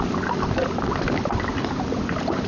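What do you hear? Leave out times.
Small waves lapping and splashing against the rocks at the water's edge in many short irregular splashes.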